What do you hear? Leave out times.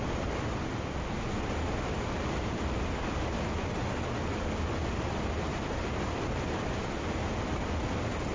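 Mountain stream water rushing steadily.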